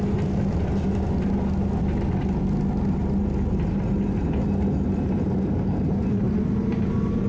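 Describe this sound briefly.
SVARZ-MAZ-6235.00 trolleybus heard from aboard while driving: a steady rumble with a constant hum, and the electric traction drive's whine rising in pitch several times as it speeds up.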